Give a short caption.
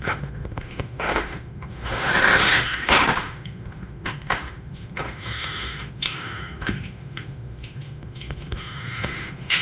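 Plastic clicks and short scrapes from toy race cars and track pieces being handled.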